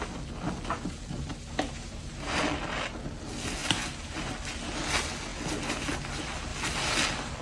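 Soapy sponge being squeezed and kneaded by hand in a basin of sudsy water: wet squelching and sloshing in uneven swells, with a sharp click about three and a half seconds in.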